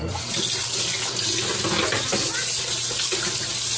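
Kitchen faucet turned on about half a second in, then water running steadily into a stainless steel sink, splashing over a walleye being rinsed by hand.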